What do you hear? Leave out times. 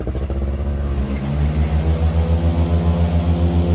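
Moster 185 single-cylinder two-stroke paramotor engine running at an uneven idle.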